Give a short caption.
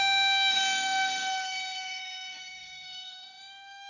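Electric ducted fan of a Robbe Arcus EDF 1400 hotliner model glider whining in flight. Its pitch sinks and it fades almost to nothing.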